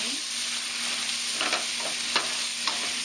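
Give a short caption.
Vegetables and a nutritional-yeast roux sizzling in a stainless steel sauté pan as a wooden spoon stirs them, with frequent short clicks and scrapes of the spoon against the pan.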